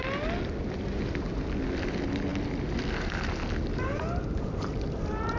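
Wind rumbling on a microphone held at water level, with water sloshing around a swimming dog. Several short rising chirps come over it, a cluster about half a second in, again about four seconds in, and near the end.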